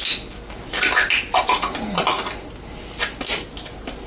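Light metallic clinks and scrapes as a hammer works at the top of an aluminium drink can: a handful of short, irregular taps, with the clearest near the start, about a second in, and a lone one past the three-second mark.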